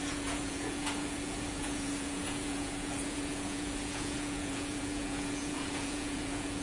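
Steady drone of shipboard machinery: one constant humming tone over an even rush of noise, with a few faint clicks.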